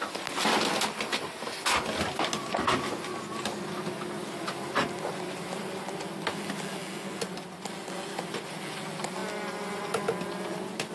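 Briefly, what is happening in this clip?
A honeybee colony buzzing: a steady hum from many bees with a slightly wavering pitch.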